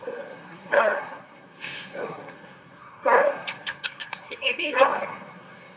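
Kennel dogs barking in separate single barks, roughly one a second, with a quick run of sharp clicks about three and a half seconds in.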